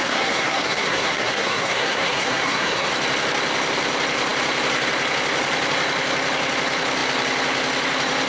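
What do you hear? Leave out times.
Kioti CS2220 sub-compact tractor's three-cylinder diesel engine idling steadily, still cold just after a cold start at −22 °C.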